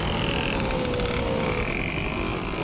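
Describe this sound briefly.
Several two-stroke moped engines running together, their pitches rising and falling as they rev, with their sounds overlapping.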